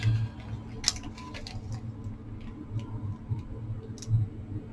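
Scattered light clicks and ticks of small craft items handled on a glass craft mat while glue is squeezed from a fine-tip applicator bottle onto a paper puzzle piece, over a steady low hum.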